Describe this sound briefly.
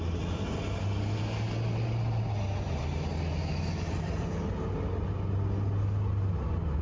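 Car engine running while driving, with road noise.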